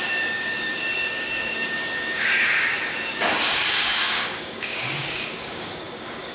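Panasonic welding robot cell running: a steady machine hum with a thin high whine that stops about three seconds in, and several bursts of hissing noise in the second half.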